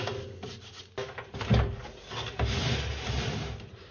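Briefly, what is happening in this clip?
Cordless drill-driver driving screws into plywood.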